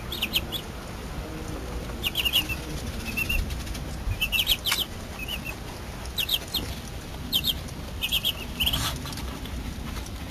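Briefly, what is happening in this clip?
Muscovy ducklings peeping.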